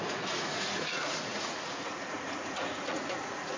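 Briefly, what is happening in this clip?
Metal kitchen clatter from a stainless steel bowl and a deep-fat fryer basket being handled: a string of sharp knocks and scrapes over a steady background.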